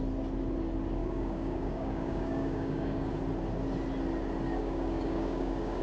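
Canal tour boat's engine running steadily, a low drone heard from inside the glass-roofed cabin.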